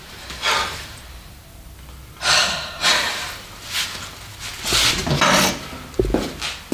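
A person's heavy breathing and gasps in a small room, a few short breaths in a row, with the loudest gasp about five seconds in, followed by a low thump.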